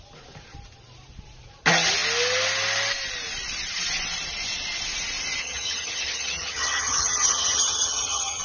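Corded circular saw starting up about one and a half seconds in and ripping a long cut through 3/4-inch plywood, with a steady loud cutting noise until the end.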